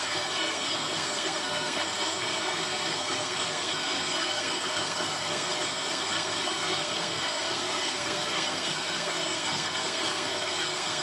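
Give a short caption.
Nutribullet personal blender running at full speed, blending whole limes with ice and green tea into a smooth liquid.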